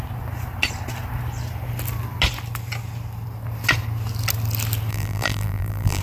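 Four sharp knocks or strikes, about a second and a half apart, over a steady low hum.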